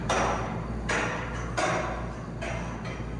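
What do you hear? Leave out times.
Ninja obstacle grips and their metal hardware clanking against the overhead truss rig as an athlete swings from hold to hold.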